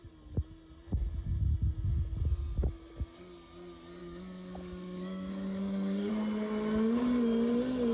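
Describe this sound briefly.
Electric RC aerobatic plane's brushless motor and 15x8 propeller buzzing in flight, a steady tone that wavers up and down with the throttle.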